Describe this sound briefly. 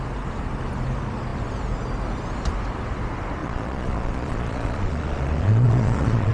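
City street traffic: motor vehicles running steadily.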